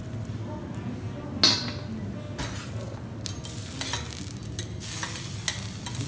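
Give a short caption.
Vegetables sizzling in oil on a hot teppanyaki iron griddle.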